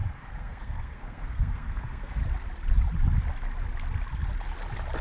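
Muddy river water flowing and rushing, under an uneven low rumble that is loudest about three seconds in.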